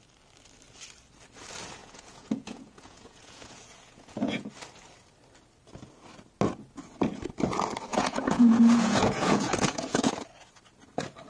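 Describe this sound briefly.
Packaging being handled while unboxing: cardboard and plastic bags rustling and crinkling in irregular spells.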